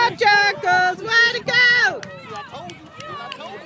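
A high-pitched voice yelling a run of about five drawn-out syllables, like a chant or cheer, over the first two seconds. Fainter shouting voices follow.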